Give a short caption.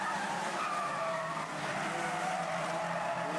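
A pack of banger-racing stock cars running flat out round an oval, several engines overlapping with pitches rising and falling as drivers accelerate and lift off, with tyres scrubbing and sliding on the asphalt.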